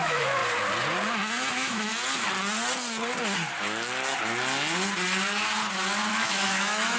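A drift car, a Nissan S14 Silvia, sliding sideways through a corner. Its engine revs climb and drop again and again over a steady tyre squeal.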